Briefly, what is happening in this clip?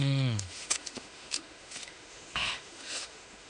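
Eating sounds from grilled fish being pulled apart by hand and chewed: scattered small clicks and smacks.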